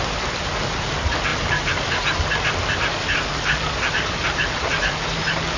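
Rain falling steadily on open water, a continuous hiss, with a rapid series of short, high bird calls starting about half a second in and running on.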